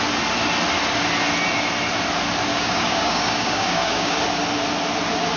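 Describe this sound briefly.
MTR East Rail Line R-Train (Hyundai Rotem nine-car electric multiple unit) running along the platform. A steady rail rumble with a few held humming tones from its traction equipment.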